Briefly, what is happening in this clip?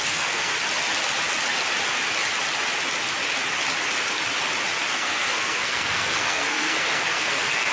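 Heavy rain pouring down steadily, running off tarpaulin canopies and splashing onto flooded ground.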